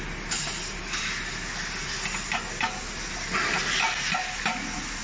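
Sheet-metal fire damper parts clicking and clinking as they are handled and fastened by hand, a few sharp clicks over a steady hiss.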